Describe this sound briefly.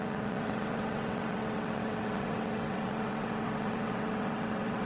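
High-pressure fogging system running: a steady hiss of water atomising through the fine-fog nozzles over a steady low mechanical hum.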